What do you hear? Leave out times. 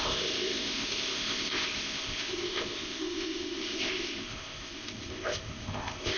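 Patties frying in a cast iron skillet: a steady sizzle, with a metal spatula scraping the pan several times as they are lifted out.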